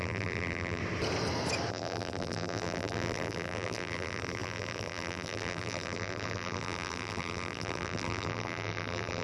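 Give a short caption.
Diesel engines of heavy earthmoving machinery running steadily with a low hum.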